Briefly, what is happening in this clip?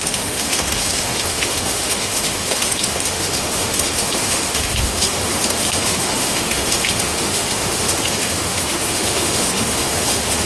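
Steady rain falling during a thunderstorm, with many individual drops ticking sharply close by.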